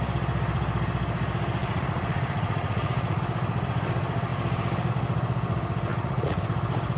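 Small machine's engine idling with a steady, even pulse.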